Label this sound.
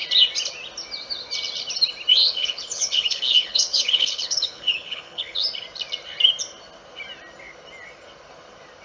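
parrot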